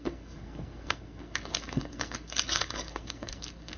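Foil wrapper of a trading card pack crinkling as it is handled and torn open, the crackle thickening about one and a half seconds in after a few light taps.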